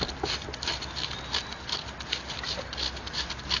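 Knife tip scraping a sheet of birch bark in quick, repeated short strokes, roughing up the bark to give it more surface area as fire-starting tinder.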